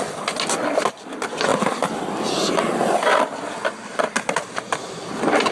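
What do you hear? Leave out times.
Skateboard wheels rolling over skatepark concrete in a steady grinding rumble, broken by many sharp clacks of the board hitting the ground.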